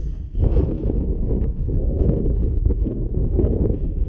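Wind buffeting the microphone: a loud, low, rumbling roar that picks up about half a second in.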